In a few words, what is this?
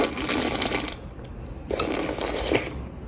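slurping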